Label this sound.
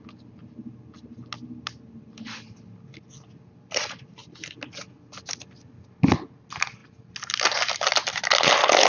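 card pack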